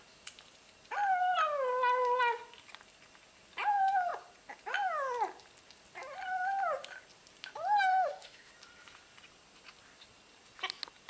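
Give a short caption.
Kitten mewing while it eats.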